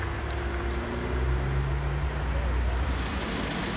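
Vehicle engine running with a steady low hum, over road traffic noise that grows louder about three seconds in.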